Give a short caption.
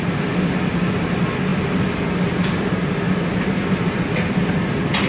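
Steady running noise of a glass shop's furnace and its blowers, with a low hum.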